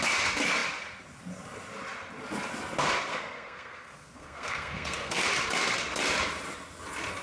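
Sharp plastic pops and knocks from a toddler's push toys, in quick clusters: three at the start, one about two and a half seconds in, and three more a little later.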